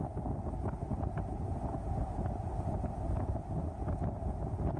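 Steady wind rush and road noise of a car driving, with wind buffeting the microphone.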